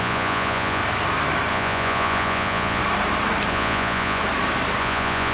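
Steady street traffic noise with the low, even hum of running engines.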